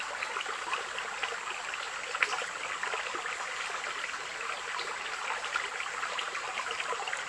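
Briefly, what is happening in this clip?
A stream running steadily, a continuous trickling rush of flowing water.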